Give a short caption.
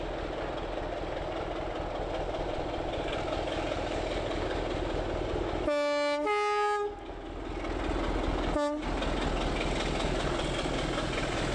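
A BR Class 33 diesel locomotive hauling a train.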